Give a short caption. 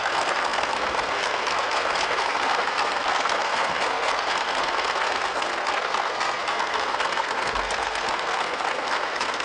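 Theatre audience applauding a live opera performance at its close.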